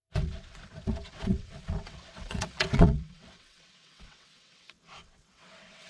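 Irregular wooden knocks and thumps of logs being shifted and pressed into place in a log wall, loudest about two and a half seconds in, then fading to faint handling and rustling.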